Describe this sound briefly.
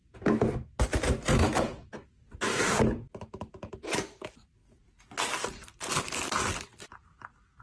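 Close-up handling of plastic goods in separate bursts with quiet gaps between.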